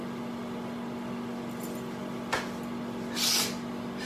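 A woman laughing almost without voice, with a short hissing intake of breath about three and a half seconds in and a single click midway, over a steady low hum.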